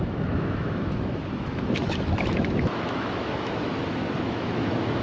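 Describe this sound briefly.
Wind buffeting the microphone over water lapping around a kayak.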